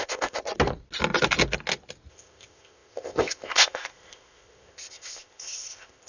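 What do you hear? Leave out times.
Hand work on a power mixer's plastic handle and aluminium gear housing: scrapes, knocks and clicks of a screwdriver and of parts being handled on a wooden bench.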